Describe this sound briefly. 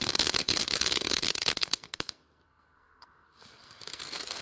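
Black Cat Centrifuge ground fountain firework spraying sparks with a dense crackling hiss.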